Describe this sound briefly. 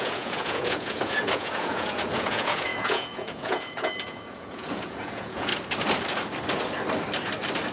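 Electric trolley car running along its track, heard from inside the car: a steady rattling rumble of wheels on rail, full of small clicks and knocks.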